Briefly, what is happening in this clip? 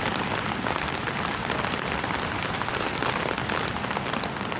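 Steady rain, a dense patter of many small drops hitting surfaces.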